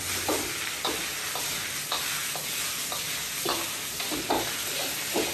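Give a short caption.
Fish sizzling in lard in a wok while a spatula stirs it, knocking and scraping against the pan.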